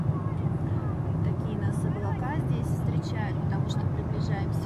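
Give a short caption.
Steady low drone of a Boeing airliner's cabin in flight, engine and airflow noise, with faint chatter of other passengers and a few small clicks.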